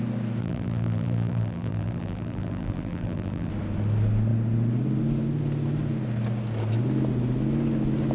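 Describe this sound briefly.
Toyota 100 series Land Cruiser's V8 engine running in low range as the four-wheel drive crawls up a rutted rock step.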